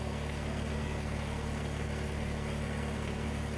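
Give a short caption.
Kubota BX23S tractor's three-cylinder diesel engine running steadily.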